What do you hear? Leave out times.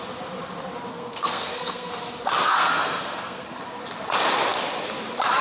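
Badminton rackets striking a shuttlecock in a rally.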